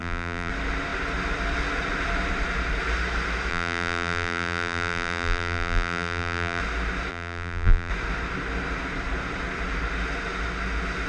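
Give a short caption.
Kawasaki KLR650 single-cylinder dual-sport motorcycle riding at a steady pace on a dirt road, heard from a camera on the bike as a steady engine drone mixed with wind rush. A few sharp knocks come through.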